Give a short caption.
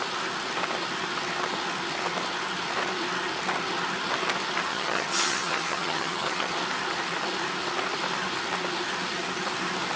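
A motor vehicle running steadily on the move, its engine note under constant road and wind noise.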